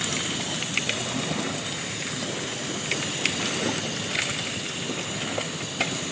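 Steady hiss of a gas burner on a cylinder stove heating a steel pot, with a few light clicks scattered through it.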